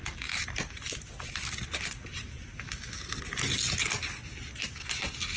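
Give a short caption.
A paper planner sticker being slowly peeled back off a page, with soft, intermittent crinkling and small tearing sounds as the paper rips while it lifts.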